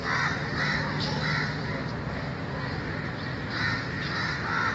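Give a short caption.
Crows cawing.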